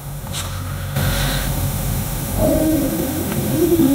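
A soft breath about a second in, then a faint, low, gurgling stomach rumble over the last second and a half.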